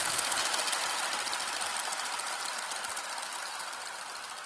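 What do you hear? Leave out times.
Gauge 1 model J72 locomotive and coaches running on the track: a fast, steady mechanical clatter of wheels and drive.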